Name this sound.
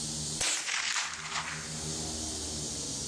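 rifle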